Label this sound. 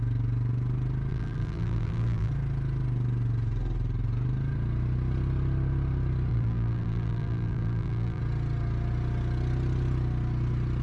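ATV engine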